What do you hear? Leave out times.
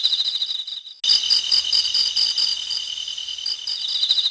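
Insects chirring: several high-pitched, steadily pulsing trills sounding together.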